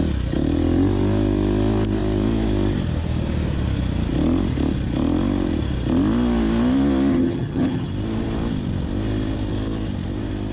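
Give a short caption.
KTM four-stroke single-cylinder dirt bike engine under way, its pitch climbing and dropping again and again as the rider accelerates and eases off, over a steady rush of wind noise.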